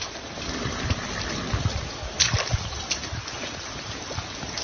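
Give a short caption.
Shallow runoff water streaming and trickling across a flooded, muddy yard, a steady hiss.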